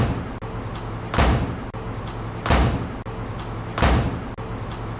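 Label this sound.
medicine ball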